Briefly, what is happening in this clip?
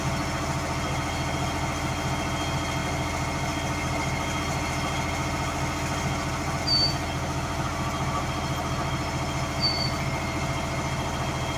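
US Jetting 4018 truck-mounted sewer jetter running steadily, a level mechanical drone. A few short high chirps sound over it now and then.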